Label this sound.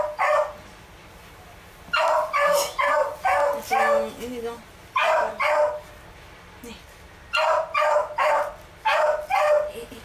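dog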